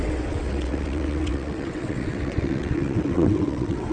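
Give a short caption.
City street traffic: cars passing slowly along a shopping street.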